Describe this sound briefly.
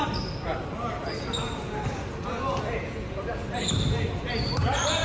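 Basketball bouncing on a hardwood gym floor.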